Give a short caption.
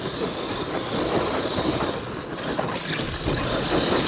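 1/5-scale ARRMA Outcast electric RC truck driven hard on loose dirt: brushless motor whine and tyres spraying dirt, loud for most of the stretch with a few brief dips.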